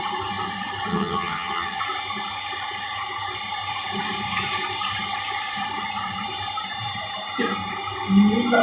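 Electric heat gun running steadily, its fan blowing hot air onto fish pieces on an iron tawa, a steady airy rush with a brighter hiss swelling for a second or two about halfway through.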